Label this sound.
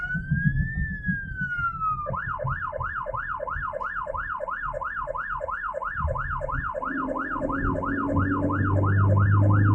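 siren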